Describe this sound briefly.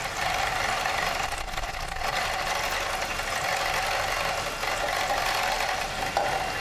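Handheld electric mixer running at a steady speed, its twin beaters whisking thin crêpe batter in a glass bowl.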